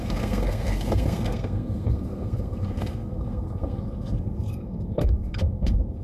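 A stationary car's engine idling, heard as a steady low rumble inside the cabin; the outside noise drops away about a second in, and three sharp knocks come close together near the end.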